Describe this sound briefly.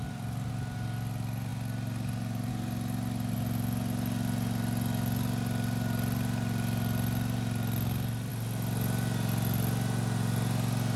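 Small engine of a Steel Green stand-on spreader-sprayer running steadily.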